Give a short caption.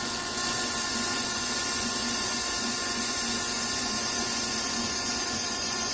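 Laser engraver at work engraving an agate slice: a steady hiss with a high drill-like whine and several held tones from the machine's fans, air assist and moving head.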